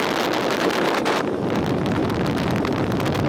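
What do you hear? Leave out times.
Loud, steady rush of wind and road noise from a moving vehicle, with wind buffeting the microphone; the low rumble swells and eases in stretches.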